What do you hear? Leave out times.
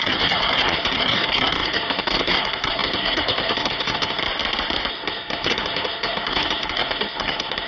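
Ground fountain firework spraying sparks: a continuous crackling hiss of rapid, dense pops.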